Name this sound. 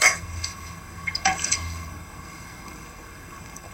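food handling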